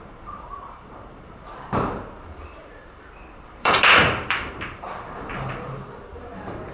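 Pool break shot: the cue strikes the cue ball and, a split second later, the cue ball cracks into the racked balls, about four seconds in. A scatter of smaller clicks follows as the balls hit each other and the cushions. A softer knock comes about two seconds in.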